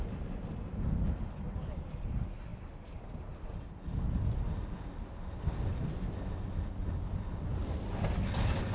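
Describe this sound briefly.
Ride on a Doppelmayr detachable quad chairlift.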